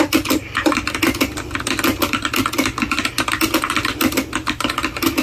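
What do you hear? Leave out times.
Typing on a Freewrite smart typewriter's mechanical keyboard.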